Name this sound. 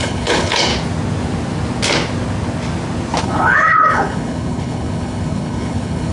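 cat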